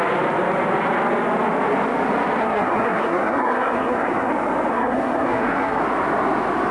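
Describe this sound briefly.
CF-18 Hornet fighter jets flying past, the steady noise of their twin turbofan engines.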